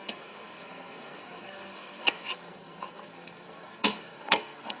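Screwdriver clicking against the metal presser-bar parts inside the open head of a Juki DDL-5550 industrial sewing machine. A handful of separate sharp taps, the loudest two about four seconds in, over a faint steady hum.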